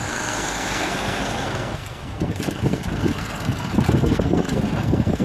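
Moving-vehicle noise: a steady rush for about two seconds, then an irregular low rumble with knocking.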